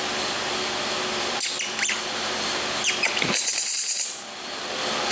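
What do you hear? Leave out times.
A puppy pawing and scratching at a fabric blanket.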